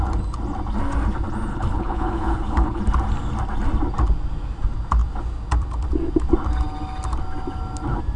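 Typing on a computer keyboard: irregular key clicks as a command is entered, over a low steady hum.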